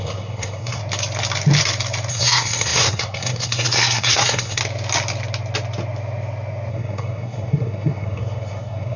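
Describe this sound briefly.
Foil trading-card pack wrapper crinkling and tearing as it is opened.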